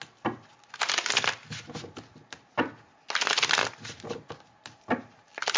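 A deck of tarot cards being shuffled by hand: three short bursts of rustling cards with a few sharp snaps of the cards in between.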